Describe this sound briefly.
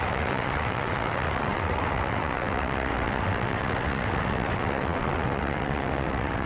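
Airbus A320 jet engines as the airliner lands and rolls out on the runway.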